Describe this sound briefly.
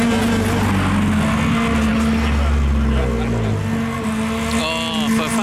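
A car engine held at high revs through a burnout, a steady high note with tyre squeal.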